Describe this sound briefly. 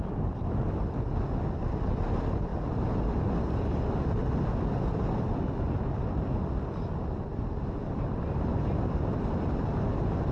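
Airflow buffeting the microphone of a camera mounted on a hang glider's wing in flight: a loud, deep, steady rush of wind.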